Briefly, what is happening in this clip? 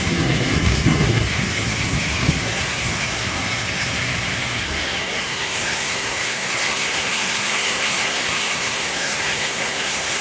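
Thunder rumbling over steady rain.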